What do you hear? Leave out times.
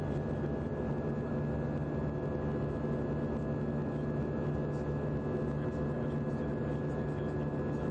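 Cabin noise of an easyJet Airbus A320-family airliner in cruise, heard over the wing: a steady rush of turbofan engines and airflow with a constant low hum and a few higher steady tones.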